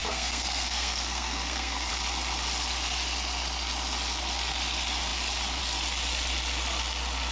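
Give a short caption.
Burger patties sizzling in a cast-iron skillet on a portable propane camp stove, over a steady low rumble.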